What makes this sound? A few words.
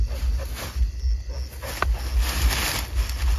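grass rustling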